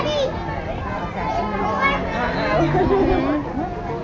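Overlapping voices of spectators, children among them, talking and calling out at a youth baseball game.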